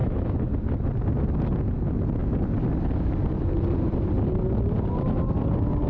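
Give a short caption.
Heavy wind buffeting on the microphone over the running engine of a Porsche 718 Boxster GTS at speed.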